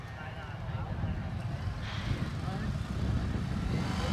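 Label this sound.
motorcycle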